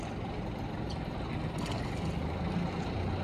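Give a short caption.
Low, steady hum of a vehicle engine over outdoor background noise.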